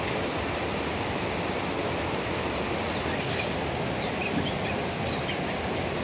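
Steady outdoor background hiss with a few faint, short high chirps scattered through it.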